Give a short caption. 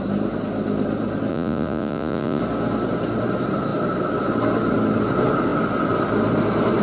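Old Toyota dump truck's engine running as it drives by on a gravel track, getting louder as it nears and passes.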